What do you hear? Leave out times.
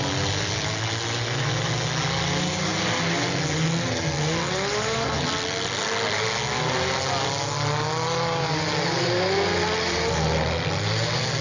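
Engines of several demolition derby cars revving, rising and falling in pitch again and again as they push and ram in the mud.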